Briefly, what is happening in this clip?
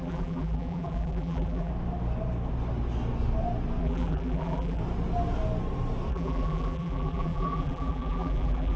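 Hankyu electric train pulling away and running, with a steady low rumble.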